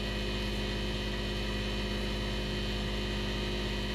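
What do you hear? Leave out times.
Dishwasher running with a steady hum, with a few faint taps as a knife cuts through potatoes.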